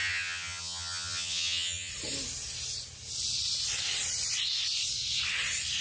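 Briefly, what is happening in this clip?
Foam tire cleaner being sprayed onto an old lawn mower tire and rim, a hiss in several long bursts.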